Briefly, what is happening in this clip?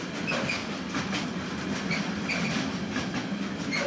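Freight train of pocket wagons carrying lorry semi-trailers rolling past at steady speed: a continuous rolling rumble of steel wheels on rail, with frequent clicks and scattered short high squeaks from the running gear.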